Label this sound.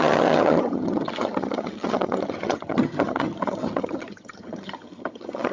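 cattle feed pouring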